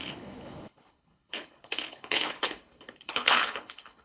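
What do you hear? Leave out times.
Pearl beads and small gold beads clicking and rattling against each other as fishing line is threaded through them and pulled tight.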